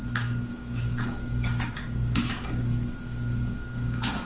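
A few faint, separate clicks from a computer mouse and keyboard, with a quick group of clicks near the end, over a steady low electrical hum.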